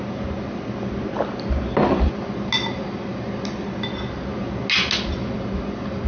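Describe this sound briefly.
Wooden chopsticks and ceramic tableware clinking and tapping while someone eats: a scattering of light knocks and clinks.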